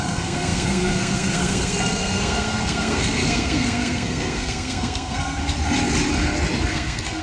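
Izuhakone Railway 3000 series electric train pulling out and running past close by: low rumble with a faint rising motor whine, then wheels clacking over rail joints toward the end as the last cars go by. A repeating ringing tone sounds in the background.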